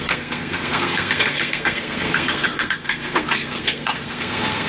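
Small hammer tapping on bamboo poles as the joints of a bamboo frame are knocked together: light, irregular knocks, at times several a second.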